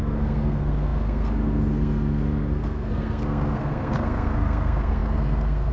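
Motor vehicle engine running steadily close by: a low rumble with a few steady hum tones, over general street noise. The sound breaks off briefly near the end, with a couple of clicks.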